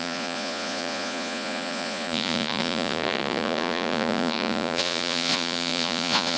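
Steady electrical hum of a stationary ex-Keio 3000 series commuter car. About two seconds in, its single-leaf sliding door runs shut with a string of clattering knocks, then a steady hiss of air from the pneumatic door engine.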